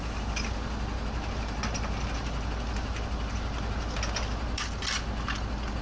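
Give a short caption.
Heavy truck idling, a low steady rumble, with scattered sharp clicks and knocks.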